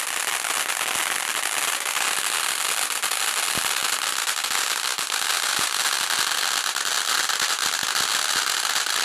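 Star-shaped ground fountain firework spraying sparks with a steady hiss, peppered throughout with many sharp crackling pops.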